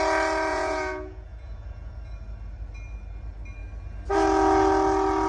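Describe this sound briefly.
Air horn of CN SD75i locomotive 5750 sounding a series of blasts of one multi-note chord.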